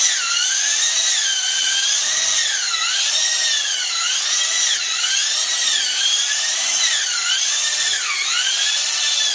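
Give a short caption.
Corded drill with a paddle mixer churning tile thinset mortar in a plastic bucket.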